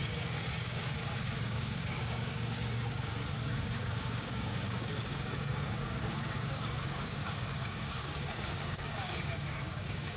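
Steady low engine rumble, like a motor vehicle idling, with faint indistinct voices.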